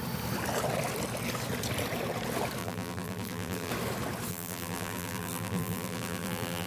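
Oar strokes splashing in the water every second or so as an inflatable PVC boat is paddled, over a steady rush of wind and lapping water.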